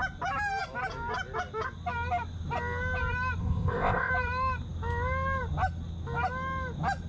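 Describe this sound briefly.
Canada geese honking, many short calls in quick succession and overlapping, over a low steady hum.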